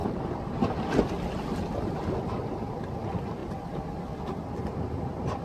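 Wind buffeting the microphone over water lapping against a drifting boat's hull, with two sharp knocks about a second in.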